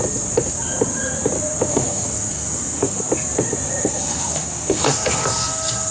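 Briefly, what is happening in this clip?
Steady high-pitched chirring of insects in the background.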